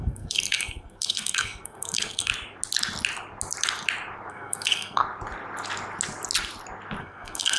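Wet mouth sounds made right against a microphone: fast, irregular lip smacks and tongue clicks in quick clusters, with a short lull about six seconds in.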